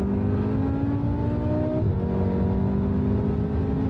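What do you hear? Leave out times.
Turbocharged five-cylinder engine under full-throttle acceleration, heard from inside the cabin.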